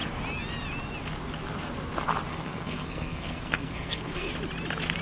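Wild birds calling in short arched chirps, a cluster near the start and more near the end, over a steady high insect drone, with a few sharp clicks.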